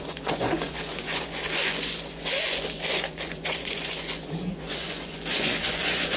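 Packaging crinkling and rustling as a rolled canvas and its wrapper are handled, in several short bursts, the loudest about two and a half seconds in, then quieter for the last second.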